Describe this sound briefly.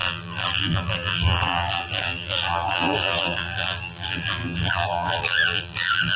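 Newborn Pinscher puppies crying with thin, wavering squeaks while they nurse, with wet suckling and mouthing sounds between the cries.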